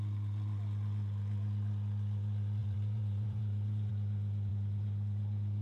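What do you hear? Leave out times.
Apollo Intensa Emozione's 6.3-litre naturally aspirated V12 idling.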